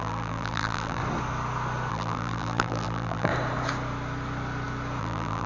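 The 13-horsepower engine of a high-pressure sewer jetter running steadily: a constant low hum with a hiss over it and a few light clicks.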